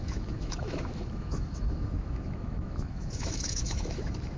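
A hooked bass splashing and thrashing at the water's surface, with a burst of splashing about three and a half seconds in, over a steady low rumble.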